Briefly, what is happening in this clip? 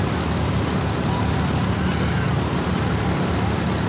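Several riding lawn mower engines running steadily, a low even hum over a wash of background noise.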